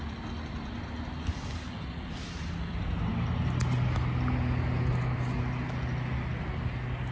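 A low engine hum from a motor vehicle, growing louder about three seconds in, holding for a few seconds and then easing, over a steady low outdoor rumble.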